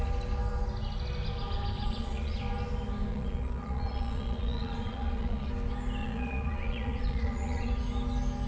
Park Górnik, Oświęcimska, Siemianowice Śląskie - church bells, park ambience
churchbells heard in Park Górnik, park ambience, distant rush hur traffic drone
(Sony PCM D50, DPA4060)